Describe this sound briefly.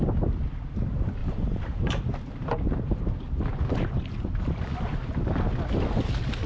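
Steady wind buffeting the microphone over open sea, with waves washing against a small fishing boat's hull; brief voices of the crew come through now and then.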